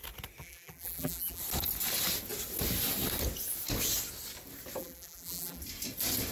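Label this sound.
dog crate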